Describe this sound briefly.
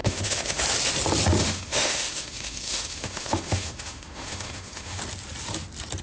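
Paper, cardboard and plastic packaging rustling and crinkling as a ring light is unpacked by hand, with occasional knocks of parts against the box.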